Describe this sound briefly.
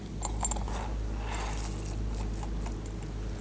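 A small plastic container being handled and sequins shaken out of it into a glass tray of slime: a scatter of light clicks, rattles and short rustles.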